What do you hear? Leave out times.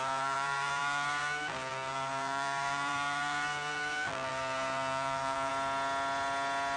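Onboard sound of a 2004 Renault R24 Formula One car's 3.0-litre V10 accelerating hard.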